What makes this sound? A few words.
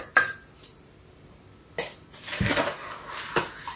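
spoon and jar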